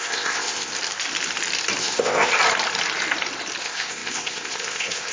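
Breaded croquettes deep-frying in hot oil in a stainless-steel saucepan: a steady crackling sizzle of bubbling oil, as a metal spoon turns them in the pan.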